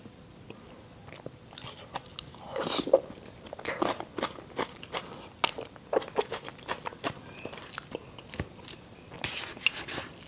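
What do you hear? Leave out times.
Close-miked eating sounds from soft cream layer cake: wet chewing and lip smacks, with short clicks of a metal fork cutting into the cake on the plate.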